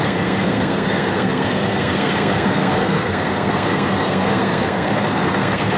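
Dual-flame outdoor gas burner running at full flame under a large pot of boiling water, making a loud, steady rushing noise.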